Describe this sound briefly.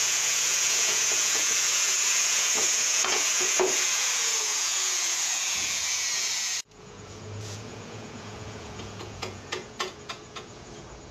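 Handheld angle grinder cutting through a metal bar with a cut-off disc: a loud steady grinding whose pitch wavers as the disc bites.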